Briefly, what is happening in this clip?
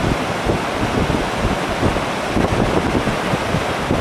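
Mountain stream rushing over rocks: a steady, even roar of running water.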